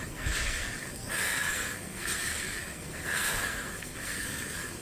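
A person breathing hard while climbing stone steps, about one breath a second.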